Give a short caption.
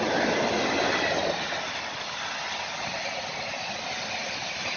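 Freight train passing close by.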